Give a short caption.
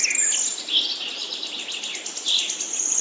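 Songbirds singing and chirping, many overlapping trills and whistles rising and falling in pitch.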